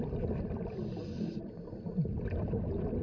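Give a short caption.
Scuba diver breathing through a regulator underwater.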